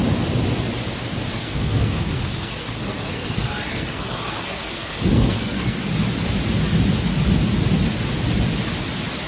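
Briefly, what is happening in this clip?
Heavy rain pouring steadily, with deep rolling thunder.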